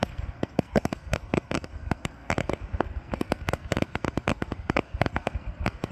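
Fireworks finale barrage: a rapid, unbroken run of sharp bangs from launching and bursting aerial shells, several a second and overlapping.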